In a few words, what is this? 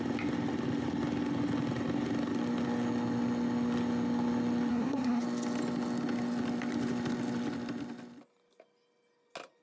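hand mixer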